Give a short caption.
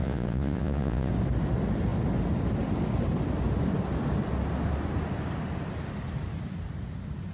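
Ocean surf breaking and washing up a beach, a steady loud rush with wind buffeting the microphone.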